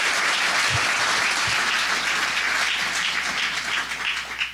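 Audience applauding, dying away to a few scattered claps and stopping near the end.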